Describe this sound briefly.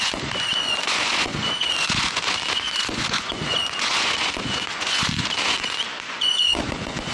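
Consumer aerial fireworks firing in quick succession from one spot on the ground: launch thumps, sharp bursts and steady crackling.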